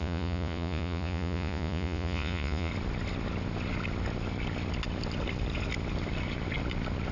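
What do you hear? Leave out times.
Steady splashing and lapping of choppy salt water against the bow of a paddled prototype kayak as it moves along, with a couple of faint clicks.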